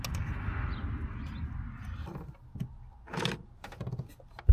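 Hands working a brittle plastic PCV valve cap loose on an engine: soft scraping and rubbing at first, then scattered small plastic clicks and rustles, with a dull knock near the end.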